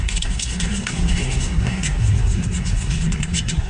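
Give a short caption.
Screwdriver tip scraping and picking carbon deposits out of the port of a removed Mitsubishi Montero Sport EGR valve: a run of small metal scrapes and clicks over a steady low background hum.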